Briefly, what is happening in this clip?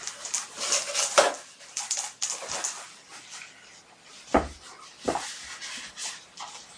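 Kittens playing with toys: irregular scuffling, rustling and light knocks.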